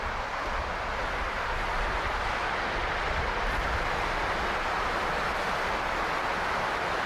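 Steady outdoor background noise: an even hiss with a low, unsteady rumble underneath.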